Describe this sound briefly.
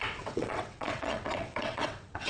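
Kitchen knife chopping an onion finely on a cutting board: irregular taps and scrapes of the blade, with some clatter of utensils and dishes.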